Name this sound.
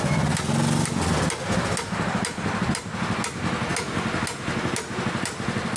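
hammer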